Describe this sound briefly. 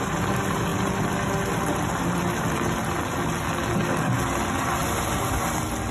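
Chicken curry sauce simmering in a non-stick frying pan: a steady bubbling sizzle.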